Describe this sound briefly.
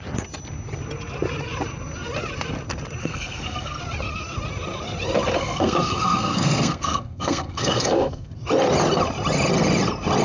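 Scale RC rock crawler's electric motor and gearbox whining in short bursts of throttle, with its tires scrabbling and knocking on rock.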